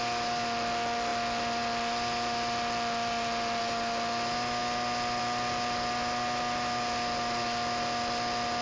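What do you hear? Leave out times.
Electric motor and propeller of a Skywalker RC plane running steadily in flight, a continuous whine over wind hiss.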